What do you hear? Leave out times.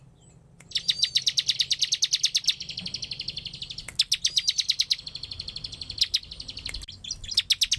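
Bar-winged prinia (ciblek) singing in the rapid drilling trill called 'ngebren'.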